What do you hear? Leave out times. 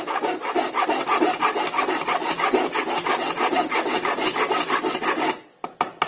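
Hand filing of silver with a long flat steel file.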